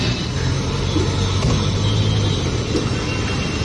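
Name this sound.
traffic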